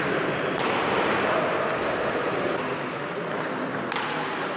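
Table tennis ball clicking off bats and table during a rally: a few sharp clicks, clearest about a second in and again near the end, over steady background noise of the hall.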